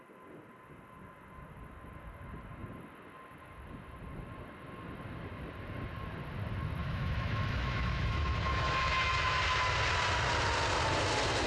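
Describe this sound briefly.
Boeing 777 freighter's twin GE90 turbofans at takeoff thrust on the takeoff roll, growing steadily louder as the aircraft nears. The engine whine drops in pitch as it passes and lifts off.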